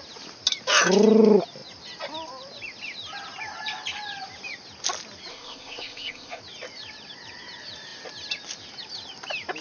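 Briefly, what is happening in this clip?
A flock of chickens clucking and peeping as they peck at scattered grain.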